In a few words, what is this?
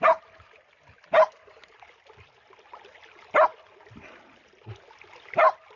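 dog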